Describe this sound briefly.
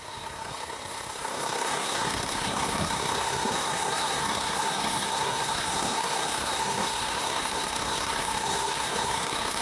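Diesel engine of a 1998 Mack CH613 tractor truck idling steadily, with a steady high whine over the engine note.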